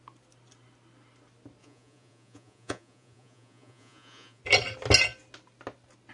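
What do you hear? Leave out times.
A small circuit board and its metal battery-holder parts being handled on a work surface: a few faint clicks.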